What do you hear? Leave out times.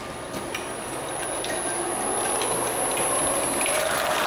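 Electric twin-shaft shredder running with a steady whine.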